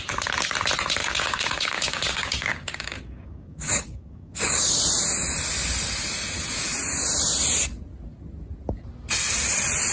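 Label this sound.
spray paint can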